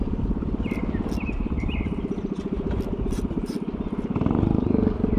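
Boat engine running with a steady, rapid chug that gets louder about four and a half seconds in. A few short, high chirps sound about a second in.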